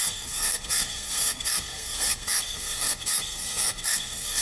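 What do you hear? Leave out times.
Scratch-built model marine walking beam engine, a single double-acting cylinder, running on its first test.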